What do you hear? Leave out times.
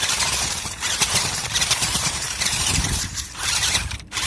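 RC off-road truck driving over gravel and dirt, heard from a camera mounted on it: a noisy mechanical rattle and grind from its drivetrain and tyres.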